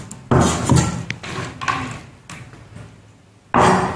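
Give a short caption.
Cleaver slicing raw beef on a round wooden chopping board: repeated drawing strokes of the blade through the meat, scraping on the wood, with a few sharper knocks where the cleaver hits the board.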